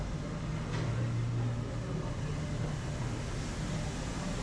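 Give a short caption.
Steam train, LMS Black Five 4-6-0 No. 45212, rolling into the station platform tender-first with its rake of carriages.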